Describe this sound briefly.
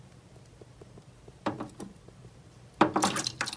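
Wet splashing and clicking in a shallow plastic tub, as loaches wriggle in a little water and metal tweezers move them about. It comes in three short bouts.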